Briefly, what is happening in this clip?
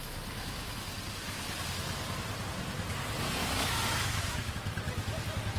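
Street traffic of motor scooters and cars.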